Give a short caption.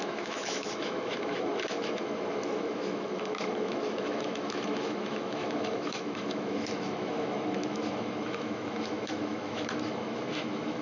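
Small screwdriver backing screws out of the underside of a Dell Latitude D430 laptop: scattered light clicks and taps of metal on the plastic case, over a steady low hum.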